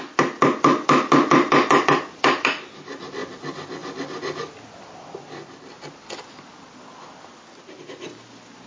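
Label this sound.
carving gouge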